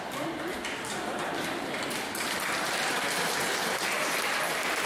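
Concert audience applauding softly, with murmuring voices mixed in, in a live concert-hall recording; the applause swells a little about halfway through.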